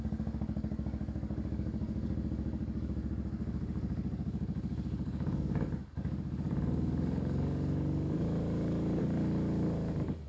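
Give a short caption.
Motorcycle engine idling shortly after a cold start.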